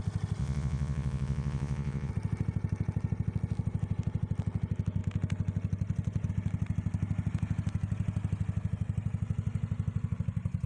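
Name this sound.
scooter engine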